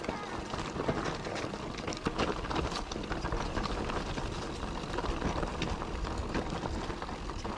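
Mountain bike riding down a rocky singletrail: tyres crunching over loose stones and the bike rattling and clattering with many small knocks, with a low rumble of wind on the camera microphone. The noise eases off near the end.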